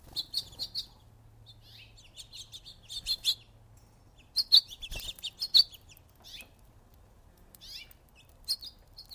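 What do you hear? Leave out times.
Sparrows and house finches chirping repeatedly.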